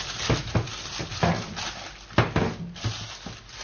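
Packaging crinkling and rustling as it is handled, with several sharp knocks and clinks of dishes on a kitchen counter.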